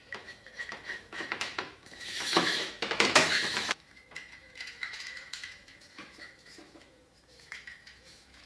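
Lamp flex being fed and pulled by hand through a turned wooden lamp body: faint rustling and scraping, with a louder stretch of the cord rubbing through from about two to three and a half seconds in.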